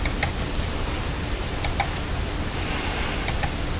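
A few faint computer mouse clicks, some in quick pairs, over quiet room hiss.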